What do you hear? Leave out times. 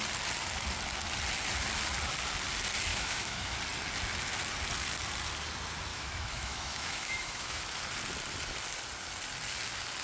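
City traffic on rain-soaked streets: a steady hiss of wet road noise under a low rumble of engines.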